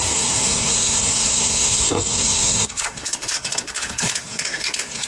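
Ratchet strap being cranked tight, its ratchet clicking in quick, uneven strokes from about two and a half seconds in. Before that there is steady outdoor hiss with a single knock.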